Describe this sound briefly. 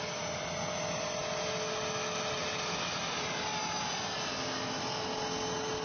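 Small electric radio-controlled helicopter flying: a steady whine of its electric motor and rotor buzz, holding a few even tones.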